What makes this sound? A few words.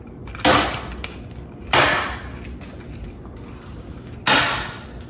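faucet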